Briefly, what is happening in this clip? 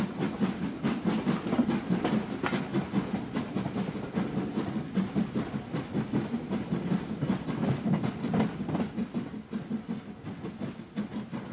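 GNR VS class 4-4-0 steam locomotive pulling away hard with a train, its exhaust beating in a rapid steady rhythm over train running noise.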